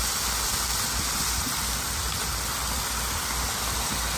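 Corned beef sizzling steadily on a hot Blackstone flat-top griddle, an even hiss.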